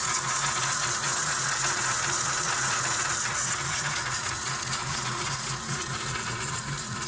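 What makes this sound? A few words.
drill press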